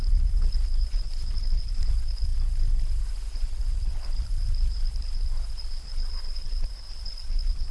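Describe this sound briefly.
Wind buffeting the microphone with a low, uneven rumble, over a steady high-pitched insect trill, crickets, that never stops.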